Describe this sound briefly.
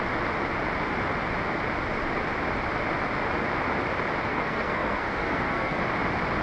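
Muddy floodwater rushing in a swollen torrent, a steady, even rushing noise that hardly varies.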